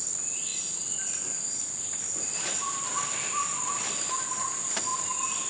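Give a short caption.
Tropical forest insect chorus at nightfall: a steady high-pitched drone with a faint pulsing trill beneath it. Short chirping calls come and go over it.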